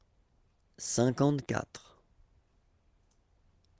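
A man's voice saying a French number word once, about a second in, then a couple of faint computer-mouse clicks near the end as the slide advances.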